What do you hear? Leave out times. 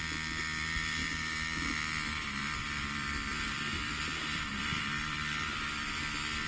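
Quad bike engine running steadily at an even pace as it tows a kayak, with the kayak's hull sliding over the snow.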